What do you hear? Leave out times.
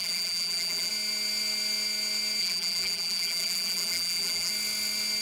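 Radio-controlled Hirobo model helicopter's motor and rotors heard up close from its onboard camera: a loud, steady whine held at one constant pitch, with no change in speed.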